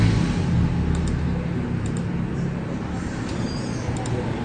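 Computer mouse clicking faintly, a few times, each click a quick press-and-release pair, as characters are picked on an on-screen keyboard. Under it runs a low steady hum that slowly fades.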